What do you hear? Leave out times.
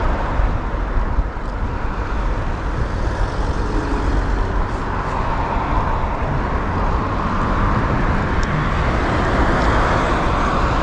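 Steady city road traffic: cars and other motor vehicles passing close by, a continuous rumble and tyre noise.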